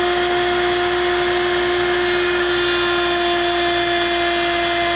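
Table-mounted router running at a steady speed with a constant whine, as a 3/8-inch radius roundover bit rounds over the edge of a solid mahogany frame fed along the fence.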